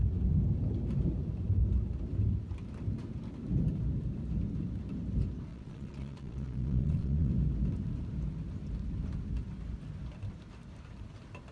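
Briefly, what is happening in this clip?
Thunder rumbling in long rolls.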